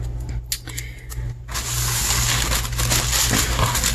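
Tissue paper rustling and crinkling as it is handled and folded, with a few light ticks at first and a steadier crackle from a little before halfway in.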